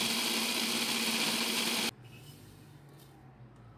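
Electric blender motor running steadily, grinding dried melon seeds and sugar into a fine powder. It cuts off abruptly about two seconds in, leaving only faint background.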